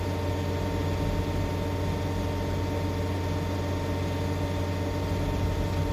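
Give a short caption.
John Deere 317G compact track loader's diesel engine and hydraulic drive running steadily under load as a Fecon Stumpex stump grinder bores into a tree stump, a constant drone with one or two brief knocks.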